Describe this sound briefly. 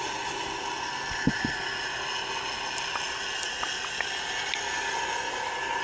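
Underwater ambience picked up by a submerged camera.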